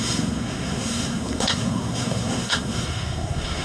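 Kitchen knife cutting through vegetable pieces onto a wooden cutting board: two sharp chops about a second apart, over a low steady background hum.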